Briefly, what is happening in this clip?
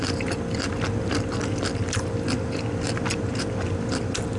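A person chewing a mouthful of seasoned goji-berry shoots close to the microphone.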